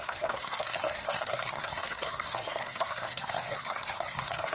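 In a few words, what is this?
running water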